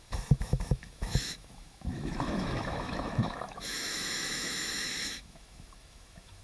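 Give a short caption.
A diver breathing underwater through a scuba regulator.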